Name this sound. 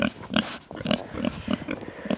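pig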